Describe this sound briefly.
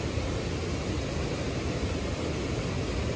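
A fast river rushing over boulders: a steady, even rush of white water.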